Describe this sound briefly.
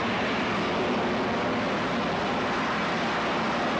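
F-35B Lightning II's jet engine and lift fan running loud and steady as the fighter hovers in for a vertical landing.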